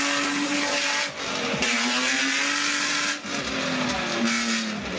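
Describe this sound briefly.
Off-road buggy's engine revving hard as it claws out of a mud pit. The revs climb and are held high.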